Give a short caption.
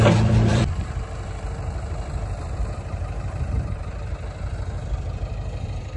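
Heavy diesel engine running at steady high revs with a loud, even droning note.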